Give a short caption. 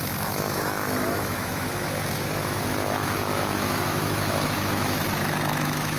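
Light propeller aircraft piston engines running at low power.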